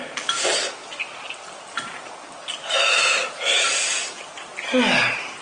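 People eating very spicy ramen noodles: a short hummed "mm" at the start, then hissing breaths through the mouth about half a second in and again for a second or so around two and a half to three and a half seconds in, and a short sigh-like voice falling in pitch near the end, their reaction to the chili heat.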